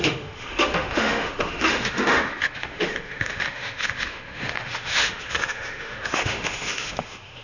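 Indistinct voices mixed with short clicks and clatter, dying down near the end.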